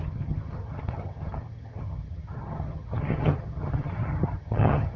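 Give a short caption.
Irregular footsteps and rustling handling noise.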